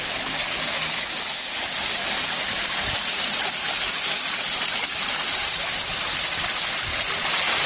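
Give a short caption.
Water pouring down an artificial tiered rock waterfall into shallow pools: a steady splashing rush that keeps an even level throughout.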